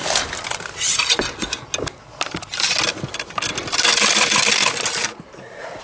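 Gear being handled: a backpack rustling and a collapsible pole being twisted and extended, with scattered light clicks and knocks and one longer, louder stretch of rustling about four seconds in.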